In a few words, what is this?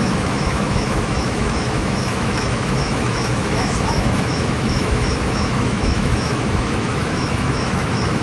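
cricket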